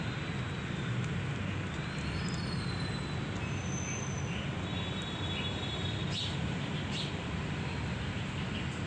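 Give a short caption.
Steady low background rumble.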